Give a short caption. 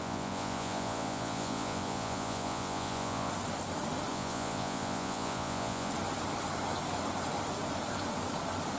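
Heavy monsoon rain falling steadily on pavement and roofs, an even, unbroken hiss, with a faint steady low hum underneath.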